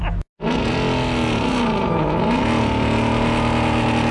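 Ford Mustang engine revving hard during a burnout, starting abruptly about half a second in after a brief cut-out. The pitch dips once, then climbs back and holds high.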